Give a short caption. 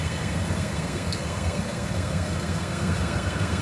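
Onion masala frying in oil in an aluminium kadai: a steady low rumble with a light hiss, and a few faint clinks.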